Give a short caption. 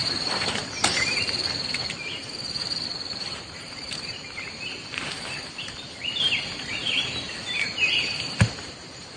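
Insects trilling steadily, with scattered sharp clicks and knocks.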